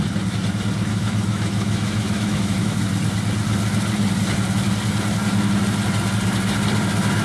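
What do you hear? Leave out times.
New Holland TX36 combine harvester running steadily while cutting wheat.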